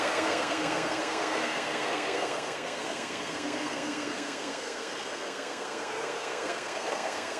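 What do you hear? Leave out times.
OO gauge model trains running along the layout's track.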